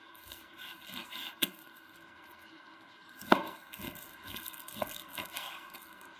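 Large kitchen knife slicing through raw beef on a wooden cutting board: soft, wet cutting sounds with a few sharp knocks of the blade on the board, the loudest a little past halfway.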